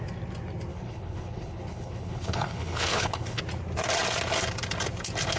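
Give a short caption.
Light handling noises: a plastic bag of shredded cheese rustling, and a paper plate and an air fryer basket being moved, with scattered clicks and scrapes over a steady low hum.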